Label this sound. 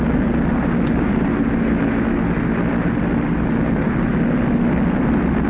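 aircraft engine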